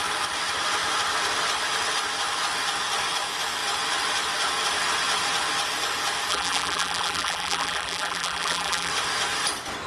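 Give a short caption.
Kohler engine of a John Deere 212 garden tractor running just after starting, at a high, busy pitch.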